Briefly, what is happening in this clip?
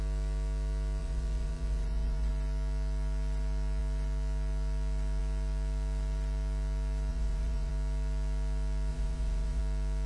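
Steady, unchanging electrical mains hum, low and buzzy, with no other sound over it.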